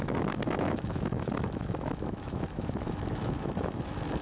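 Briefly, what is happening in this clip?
Aprilia Pegaso 650 Strada's single-cylinder engine running at road speed, largely buried under wind rushing over the microphone.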